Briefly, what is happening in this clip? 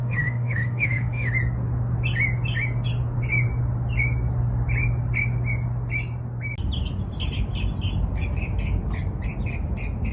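Small songbirds chirping in quick, repeated short notes, with a steady low hum underneath.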